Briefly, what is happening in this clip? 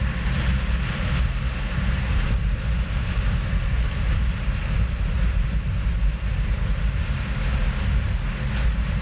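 Nissan Patrol GR driving at a steady pace: a constant engine and road drone, with heavy wind rumble on the outside-mounted camera's microphone.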